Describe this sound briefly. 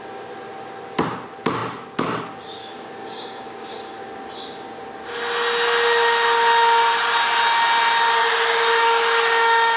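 Four sharp knocks as a chisel is driven into the marked hinge lines, with a little scraping after.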